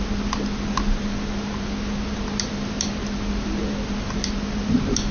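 About six separate, sharp clicks from computer input spread over a few seconds, over a faint steady low hum.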